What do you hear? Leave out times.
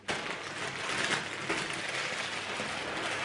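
Foil-lined Doritos chip bags crinkling as they are handled and torn open, along with chips being crunched.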